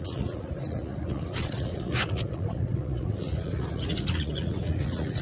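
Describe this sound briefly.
Light rustling and scattered clicks as a nylon cast net is handled and small fish are shaken out of it into a mesh basket, over a low rumble.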